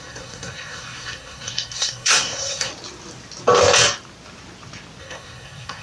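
Cardboard template being peeled and torn off a cast cement figure by gloved hands, with light scraping and crumbling of excess cement. Two louder scrapes stand out, a short one a little past two seconds in and a longer one just before four seconds in.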